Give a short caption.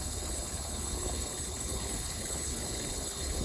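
2019 Mitsubishi Hyper-Heat ductless heat pump starting up in heat mode and ramping up power.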